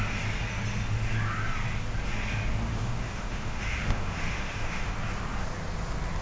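Several short, harsh animal calls, about one a second, like a bird's caws, over a steady low hum.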